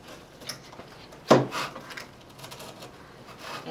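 Sheer wired ribbon rustling and crinkling as it is folded into a loop by hand, with small scattered clicks and one sharp knock about one and a half seconds in.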